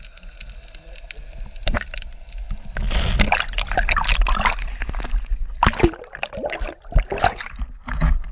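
Muffled water sloshing and gurgling over an action camera's waterproof housing as it moves underwater and is lifted out. It grows louder about two and a half seconds in, and several sharp knocks and splashes follow between about five and a half and eight seconds in.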